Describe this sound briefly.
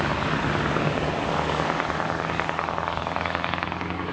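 Diesel semi-truck with an open-pipe exhaust pulling away through the gears.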